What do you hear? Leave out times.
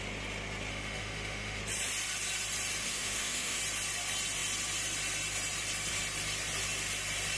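Tractor engine running steadily under load as it drives a mobile sawmill, with the mill's moving parts adding hiss on top.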